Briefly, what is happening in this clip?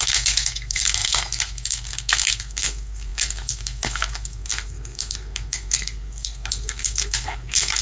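A 1992 Fleer Ultra baseball card pack wrapper being torn and crinkled by hand, in irregular clusters of sharp crackling tears. The pack is stubborn and doesn't want to open.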